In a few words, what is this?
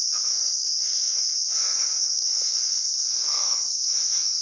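crickets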